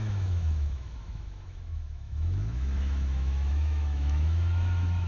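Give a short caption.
Suzuki SJ410 4x4 engine revving up and dropping back again and again, about five swells in pitch.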